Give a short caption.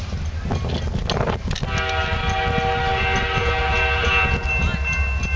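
Passenger train cars rumbling steadily along the rails.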